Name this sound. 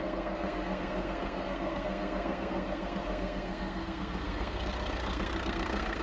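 diesel engine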